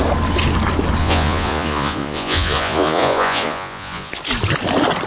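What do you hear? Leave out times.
Sea kayak moving on a river.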